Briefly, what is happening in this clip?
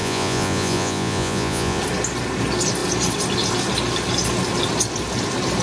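Fish pieces frying in oil on a gas stove: a steady sizzle with faint scattered crackles.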